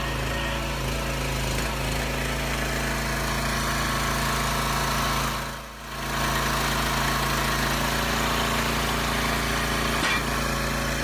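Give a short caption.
Small petrol engine of a log splitter running steadily.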